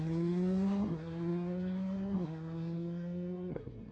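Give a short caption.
Ford Fiesta rally car's engine accelerating hard away.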